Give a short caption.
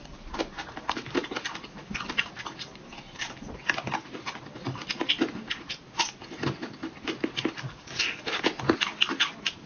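Close-miked eating sounds: crisp bites and wet chewing of watermelon and enoki mushrooms in red sauce, full of sharp irregular clicks and crackles.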